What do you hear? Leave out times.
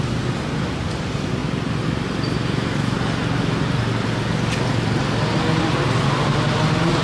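Steady low mechanical hum under continuous outdoor background noise.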